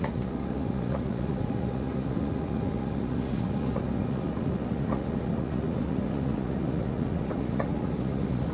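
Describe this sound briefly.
Steady cabin drone of an Airbus A380 climbing after takeoff: engine and airflow noise heard from inside the passenger cabin, with a few faint clicks.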